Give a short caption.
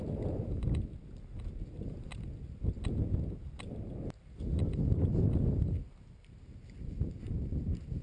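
Wind buffeting the microphone in four gusts, a deep rumble, with scattered light clicks of footsteps and rustling through tall dry grass.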